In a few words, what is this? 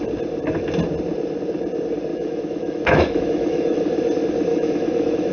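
hum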